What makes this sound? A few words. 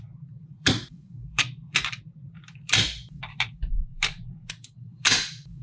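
magnetic balls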